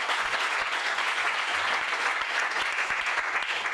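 Audience applauding steadily, dying away abruptly near the end.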